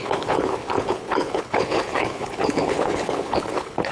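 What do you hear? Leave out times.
Close-miked chewing of a bulgogi burger: a continuous run of wet mouth clicks and smacks with soft crunching, and a few louder smacks spread through.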